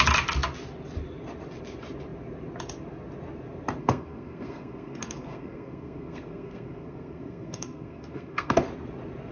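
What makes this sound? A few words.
keyboard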